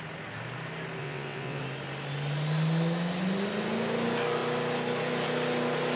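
Work stock diesel pickup truck pulling a sled, with its engine revs climbing and a high turbo whine rising and then holding steady as it gets louder. The engine note steps down a little near the end.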